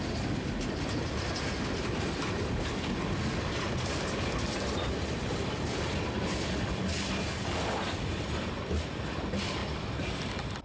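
Freight train of tank cars rolling past on the near track: a steady rumble with wheels clicking over rail joints. The sound cuts off abruptly near the end.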